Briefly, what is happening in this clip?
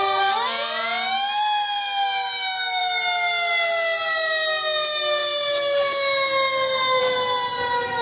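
Fire engine sirens wailing as the trucks drive by. Each siren winds up quickly.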